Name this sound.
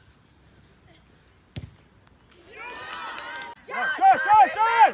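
soccer ball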